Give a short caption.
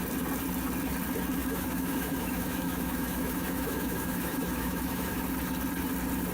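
Aquarium pump humming steadily: a low drone with a fainter, higher buzz over it.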